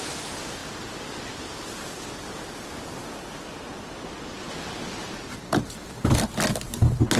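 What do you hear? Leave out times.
Sea surf washing against the rocks, a steady rushing that swells and eases.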